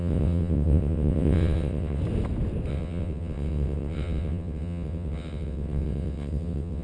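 Wind rumbling on an action camera's microphone while a mountain bike rolls over bare sandstone rock, a steady low noise that rises and falls slightly.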